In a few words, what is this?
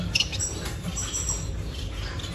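baby birds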